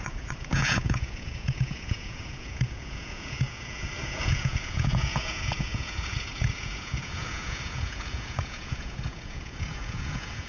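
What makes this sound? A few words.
SUV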